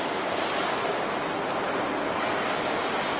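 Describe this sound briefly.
Revolving kiddie carousel turning on its platform: a steady rolling, grinding running noise from its drive and wheels.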